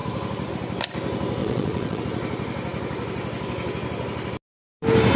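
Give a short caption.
A steady mechanical drone with a faint whine.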